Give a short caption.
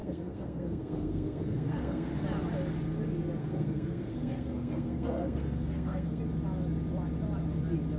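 Inside a Class 150 Sprinter diesel multiple unit on the move.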